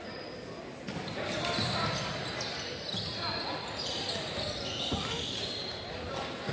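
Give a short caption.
Basketball game in an echoing gym: a ball dribbled and bouncing on the hardwood court, with indistinct voices of players and spectators.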